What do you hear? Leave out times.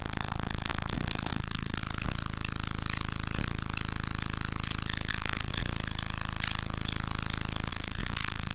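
Car audio system's sixteen Sundown NSV4 12-inch subwoofers playing bass at very high level inside the vehicle.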